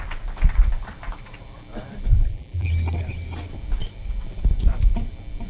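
A quiet pause between songs, with faint scattered knocks and clicks of instruments and gear being handled on stage, and a short low hum about two and a half seconds in.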